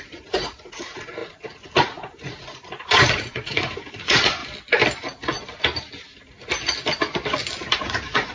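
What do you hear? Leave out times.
Hands handling small metal parts and packaging: irregular clicks, knocks and light rattling.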